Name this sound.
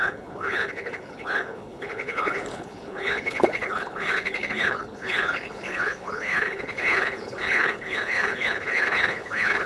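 animal calls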